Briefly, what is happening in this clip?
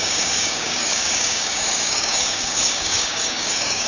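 Rock salt candle holder being turned on an electric lathe, a hand tool scraping the spinning salt.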